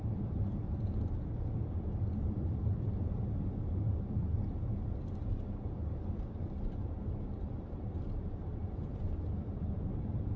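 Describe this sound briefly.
Steady low rumble of a car driving along a road: tyre and engine noise that stays even throughout, with faint light ticks now and then.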